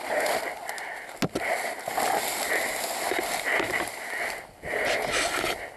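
Husqvarna enduro motorcycle being heaved and dragged around by hand in dry grass: uneven rustling and scraping, with one sharp knock about a second in and a few smaller clicks.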